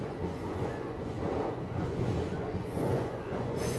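Passenger train coaches rolling slowly along a station platform as the train pulls in, wheels rumbling on the rails, with a brief high squeal from the wheels about three and a half seconds in.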